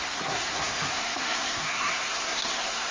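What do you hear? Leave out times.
Heavy rain falling steadily.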